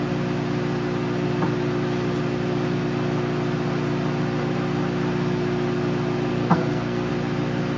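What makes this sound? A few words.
microwave oven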